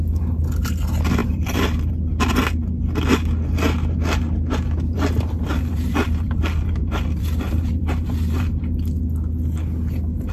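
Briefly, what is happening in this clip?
Close-up chewing and biting of a Philly cheesesteak sandwich.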